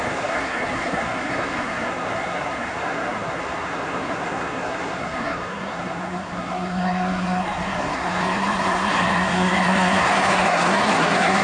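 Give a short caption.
Passenger trains on the main line.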